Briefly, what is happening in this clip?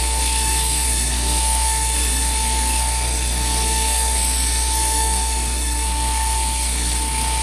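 Belt grinder running steadily, a constant whine over a low motor hum, while green G10 handle scales with pins fitted through them are held to the belt.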